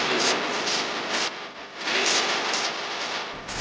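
Football stadium crowd cheering: a dense roar of many voices that swells and dips, as fans celebrate a goal. A low thud comes just before the end.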